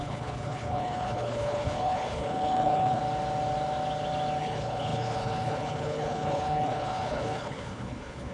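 A motor vehicle's engine running at a steady pitch, with a low hum beneath. It cuts off fairly suddenly about three quarters of the way through.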